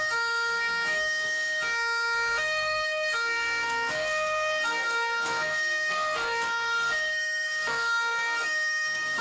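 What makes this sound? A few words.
siren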